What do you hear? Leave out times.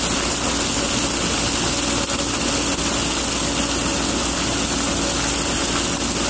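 A mass of darkling beetles crawling and scrabbling over one another in a metal bowl.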